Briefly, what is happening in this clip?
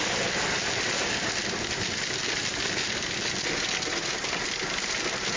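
Hail pelting a car's roof and windshield, heard from inside the car: a dense, steady clatter of countless small impacts.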